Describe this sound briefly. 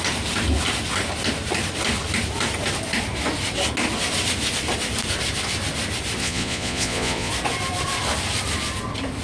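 Flour being sifted through a round wooden drum sieve shaken back and forth.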